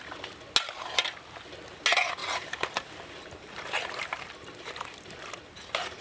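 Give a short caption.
A hand stirring chopped raw vegetables with water and oil in a large aluminium pot: irregular wet rustling and sloshing.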